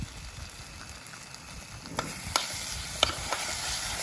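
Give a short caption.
Chopped vegetables frying and sizzling in ghee in a pan, with a spoon clicking and scraping against the pan as they are stirred.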